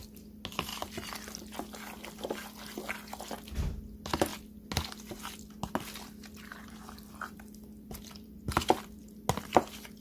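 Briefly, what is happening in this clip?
A spoon stirring gelatin cubes, fruit and sago through a creamy milk dressing in a container: irregular wet squelches and small clicks of the spoon against the sides.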